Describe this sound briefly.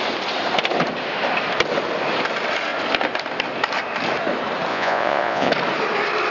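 Skateboard wheels rolling on a concrete floor, with many sharp clacks of boards slapping down and knocking against the ramp.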